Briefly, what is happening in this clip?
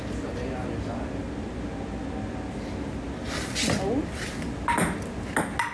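Table tennis rally.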